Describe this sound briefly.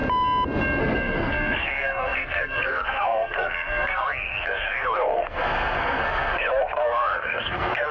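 Long freight train's tank cars and autorack cars rolling past, a steady rumble of wheels on rail with a faint high whine.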